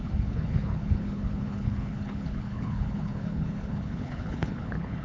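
Motorboat engine running steadily, its hum dropping slightly in pitch about two thirds of the way through, with wind rumbling on the microphone.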